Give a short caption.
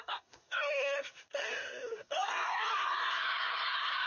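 Black-and-tan Shiba Inu screaming in protest while held down on a vet's exam table: a fast run of short high yelps, two longer wails.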